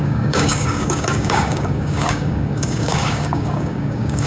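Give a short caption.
A metal spoon stirring sliced palm heart salad in a stainless steel bowl, with irregular clinks of the spoon against the bowl.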